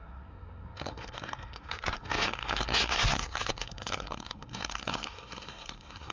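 Crinkling and crackling of plastic handled close to the microphone. It starts about a second in as a dense run of sharp crackles, is loudest around the middle, and thins out toward the end.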